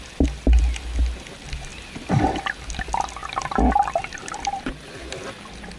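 Underwater sounds picked up by a submerged camera during a night spearfishing dive: two sharp knocks about half a second in, then muffled gurgling and bubbling with a few dull thuds.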